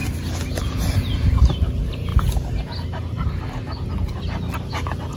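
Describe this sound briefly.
A worn-out puppy panting after play.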